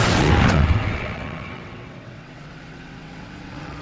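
SUV engine revving as the vehicle pulls away: a loud rushing burst for about a second that dies away into a steady low engine hum.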